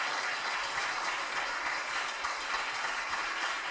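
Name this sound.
applause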